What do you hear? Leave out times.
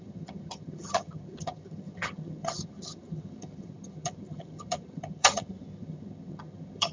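Irregular small clicks, ticks and scrapes of a screwdriver, screws and plastic casing being handled while a projector is taken apart, over a steady low hum.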